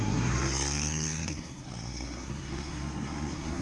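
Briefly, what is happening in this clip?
Motorcycle engines running as riders pull away on a wet road, over a steady low rumble.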